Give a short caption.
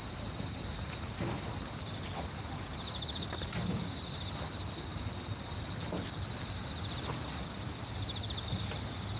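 Evening chorus of crickets and other insects: a steady high chirring at several pitches. A few faint knocks sound through it.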